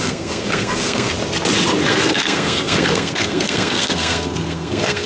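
Sleeping bag fabric rustling and crinkling as it is pulled from its stuff sack and spread out by hand, in irregular swishes that are loudest about one and a half and two and a half seconds in.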